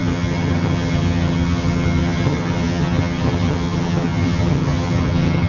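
Motorboat engine running steadily at speed, with loud rushing wind noise over it.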